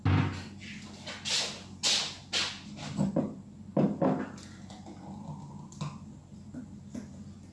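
Kitchen handling noises: a run of sharp knocks and clatters, the loudest just after the start, as a cupboard is shut and a glass and a blender jug are handled on the counter. After that comes a faint pour of thick banana smoothie from the jug into a glass.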